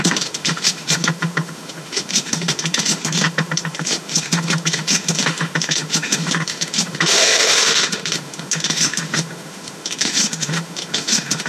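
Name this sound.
gunshot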